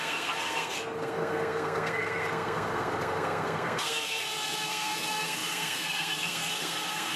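Antique circular sawmill running, its large circular blade sawing a log on the carriage into boards, with a steady whine over the cutting noise. The sound changes abruptly about three and a half seconds in.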